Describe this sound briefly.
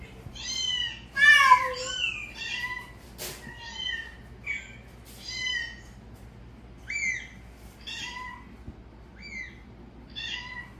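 Cat meowing.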